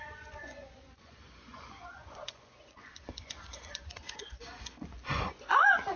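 Tacky glue-stick glue being kneaded between fingertips and pulled apart: a scatter of faint, sticky clicks through the middle. A short, loud vocal exclamation comes near the end.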